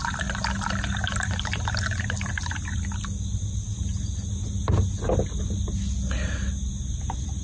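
Hot coffee pouring from a metal vacuum flask into its cup: a steady stream of liquid that stops about three seconds in. Two sharp knocks follow close together about five seconds in.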